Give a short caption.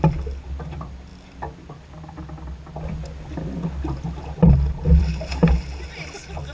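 Gusty wind rumbling unevenly on the microphone aboard a small open fishing boat, with scattered sharp knocks and clicks from the boat and tackle as a fish is fought on rod and reel.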